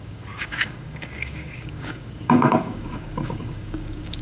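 Small metallic clicks and clinks of lock pins and a small tool being handled while the pins of an Assa six-pin lock cylinder are loaded back in, with a louder short rattle about two and a half seconds in.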